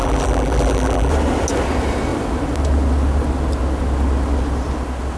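Low, steady rumble of a car's engine and road noise heard from inside the cabin while driving, swelling about three seconds in and fading near the end.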